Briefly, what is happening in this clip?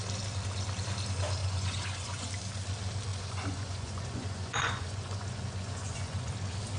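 Tamarind water poured from a bowl into a pan of fish in chilli paste that is frying and sizzling, over a steady low hum.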